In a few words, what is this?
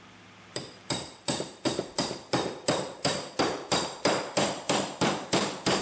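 hammer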